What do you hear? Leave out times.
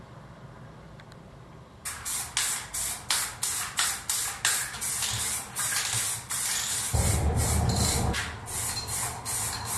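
Aerosol spray paint being sprayed onto motorcycle fender and subframe parts.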